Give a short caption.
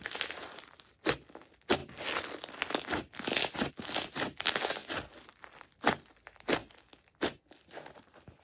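Thick glossy slime full of foam beads being stretched, folded and squeezed by hand, with sticky crackling, squishing and tearing sounds in uneven bursts.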